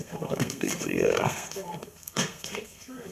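Hard-shell drone carrying case handled by hand, with two sharp clicks about a second apart near the end.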